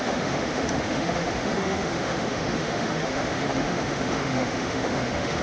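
Steady city rain falling, an even hiss with no breaks.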